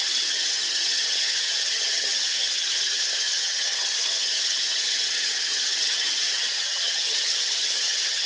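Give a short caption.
A steady, high-pitched hiss.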